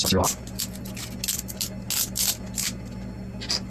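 Fingers picking leftover support material off the back of a small 3D-printed plastic plate: a series of faint, short plastic crackles and scratches at uneven spacing, about seven over three seconds.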